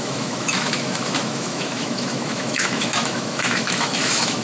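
Close-up eating sounds: chewing with mouth smacks, and the sticks clicking against food on the plate. There are a handful of short, sharp clicks at uneven intervals over a low, steady room hum.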